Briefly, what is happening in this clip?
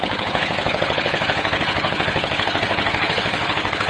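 Small wooden boat's engine running steadily with a fast, even knocking beat while the boat moves across the water.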